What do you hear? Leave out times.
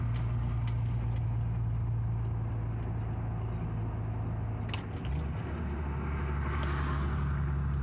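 Truck engine and road noise heard from inside the cab while cruising on the highway, a steady drone.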